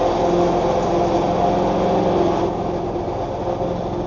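Petrol walk-behind lawn mower engine running steadily under mowing, turning a little quieter and duller about three seconds in.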